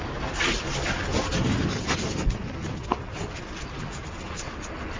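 Cloth rubbing and brushing against a pocket-carried camera's microphone while cycling, an irregular scratchy rustle over a low rumble.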